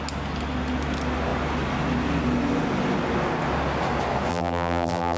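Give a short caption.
A steady rushing noise with a low hum underneath.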